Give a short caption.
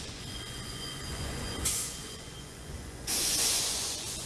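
Yarn-bobbin bagging machine running with a steady low mechanical hum.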